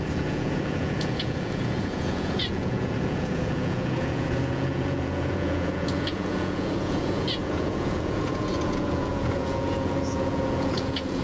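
Tour bus engine and drivetrain running steadily under way, heard from inside the cabin, with a drawn-out whine that rises slightly and then holds. A few brief high-pitched squeaks or ticks come through now and then.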